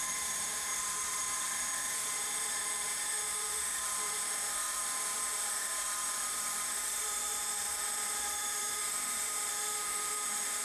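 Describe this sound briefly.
Small CNC router's spindle motor running steadily as the bit carves into a white slab: a continuous high whine made of several steady tones over a cutting hiss, unchanging throughout.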